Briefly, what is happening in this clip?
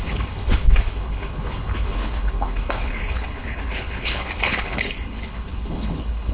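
Mouth sounds of eating spaghetti: chewing, a short slurp and a few light clicks of cutlery on the plate.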